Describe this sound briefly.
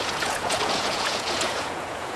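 Gentle water lapping and splashing from dabbling ducks feeding on a river.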